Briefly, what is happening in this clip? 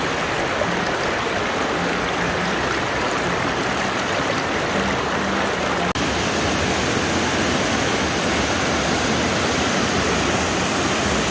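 River water rushing over shallow rock rapids.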